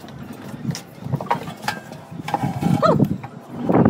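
A stainless steel washing machine drum being handled and fitted into its plastic outer tub: scattered light knocks and scrapes of metal against plastic. A short wavering squeak comes about three seconds in, and a louder knock follows near the end.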